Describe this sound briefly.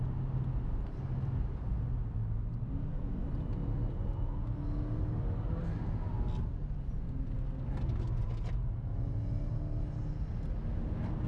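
Tuned (about 330 hp) Seat Leon Cupra 1P's turbocharged 2.0-litre four-cylinder engine and exhaust heard from inside the cabin, pulling hard uphill. Its note rises and falls as the car works through the gears.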